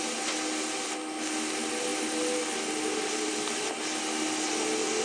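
A metal blade scraping old solder and residue off the pads of a BGA chip: a steady rasping scrape with short breaks about 1 and 3.7 seconds in.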